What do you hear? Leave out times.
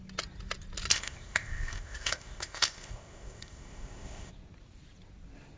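Metal clicks and clacks of a chrome-plated 30-bore AK-pattern rifle with an underfolding stock being worked by hand.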